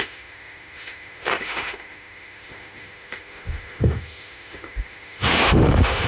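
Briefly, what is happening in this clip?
Handling noise as a plastic blister-packed glue tube and a rubber slide sandal are moved about on carpet: a few light clicks.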